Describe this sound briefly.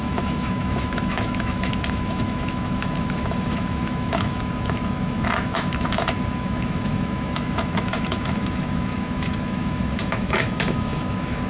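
Hand screwdriver working the steel screws out of an ATM chassis guide rail: scattered sharp metallic clicks and ticks, a few of them in quick clusters, over a steady low hum.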